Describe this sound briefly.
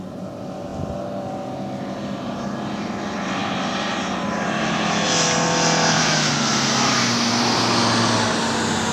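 Toyota Land Cruiser SUVs driving over sand dunes.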